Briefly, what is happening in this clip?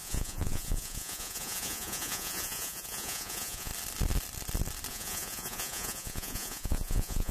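Gasless flux-core MIG welding arc from an Awelco Mig One whose output has been converted to DC electrode negative, crackling steadily as a bead is laid on a steel strip.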